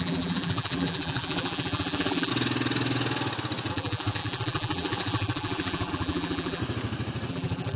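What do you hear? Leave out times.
Quad bike (ATV) engine running steadily at low speed close by, with a rapid even pulse.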